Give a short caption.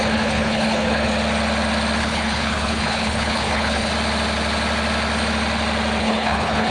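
Freshly rebuilt John Deere 6090 9.0 L six-cylinder diesel engine of a bulldozer running steadily, heard close up at the open engine bay.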